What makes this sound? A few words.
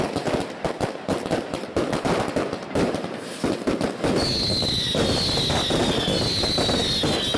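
fireworks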